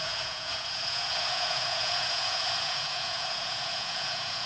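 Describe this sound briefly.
Steady wind and road rush on a camera mounted on a moving motorcycle, with no clear engine note.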